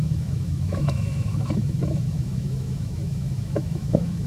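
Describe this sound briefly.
A steady low rumble like an engine running, with scattered faint clicks and taps.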